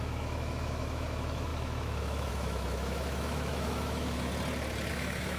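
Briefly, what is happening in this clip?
Sonalika DI 47 RX tractor's diesel engine running steadily under load while driving a Shaktiman gear-drive rotavator that churns the soil.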